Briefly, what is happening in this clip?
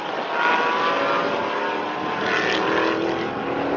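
Race car engines running on a road circuit, each one climbing in pitch and dropping back at the gear changes, with several engines overlapping.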